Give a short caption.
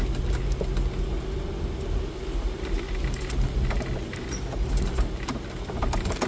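Jeep Wrangler driving slowly over a rocky dirt trail, heard from inside the cab: a steady low engine-and-road hum with frequent small clicks and rattles as the vehicle jolts over the rough ground.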